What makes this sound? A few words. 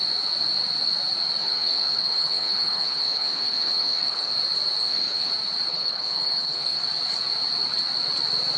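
cicadas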